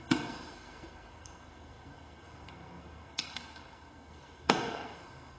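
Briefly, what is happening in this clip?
Screwdriver clicking and knocking against an electrical outlet's terminal screw and metal strap as the screw is turned.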